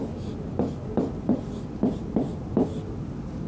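Plastic pen tip tapping and stroking on the glass of an interactive flat-panel display while writing a word: a string of about seven short, sharp clicks over three seconds.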